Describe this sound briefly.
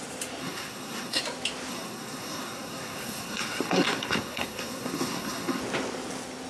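Scattered clicks and knocks from handling fabric and parts at a Kenmore 158.1040 sewing machine.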